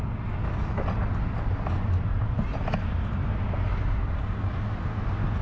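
Steady, low wind noise buffeting the microphone of a moving bicycle, with a few faint clicks.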